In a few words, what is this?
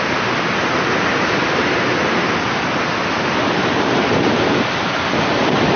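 river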